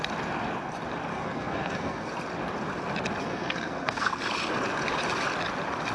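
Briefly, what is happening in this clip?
Wind buffeting the microphone over choppy water slapping against a fishing kayak's hull, a steady rushing noise.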